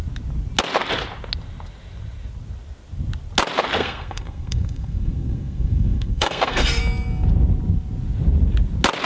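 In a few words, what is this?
pistol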